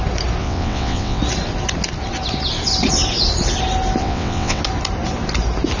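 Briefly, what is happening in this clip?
Small birds chirping in repeated short high bursts, with scattered light clicks and taps.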